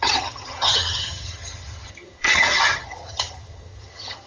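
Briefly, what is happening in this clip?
Metal spoon stirring raw chicken pieces with masala in a large metal cooking pot.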